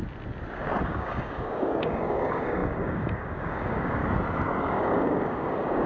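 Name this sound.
ocean surf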